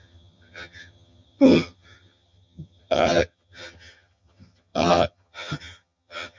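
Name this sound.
breathing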